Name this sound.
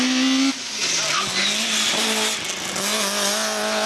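race car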